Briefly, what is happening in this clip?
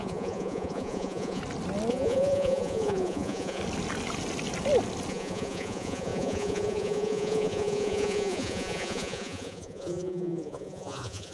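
A whole fish deep-frying in hot oil in an iron wok over a wood fire.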